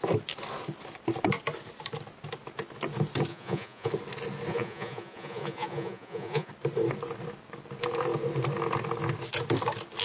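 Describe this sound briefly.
Stiff clear plastic packaging and paper being handled: scattered clicks, taps and crinkling rustles.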